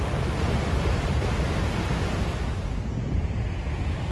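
Steady rushing of the Niagara River's water, with wind on the microphone. The sound drops out for an instant near the end.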